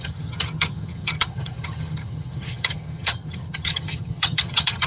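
Ratchet wrench and socket being worked on engine bolts: irregular metallic clicks and clinks, with a quick cluster of sharper clicks near the end, over a steady low hum.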